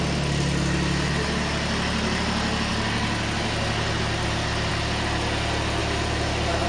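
Iseki TX1410 compact tractor's diesel engine running steadily at low revs, its pitch dipping slightly about a second in.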